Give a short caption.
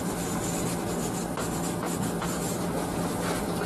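Chalk writing on a blackboard: faint scratching of the chalk, with a few sharp taps as letters are struck onto the board.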